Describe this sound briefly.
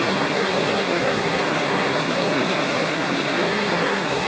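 Mountain creek water rushing over rocks, a steady even rush, with a faint steady high-pitched tone behind it.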